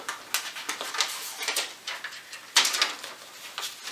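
Tissue paper crinkling and rustling as a silk pocket square is unwrapped and drawn out of its gift box, in a string of short rustles with the loudest about three seconds in.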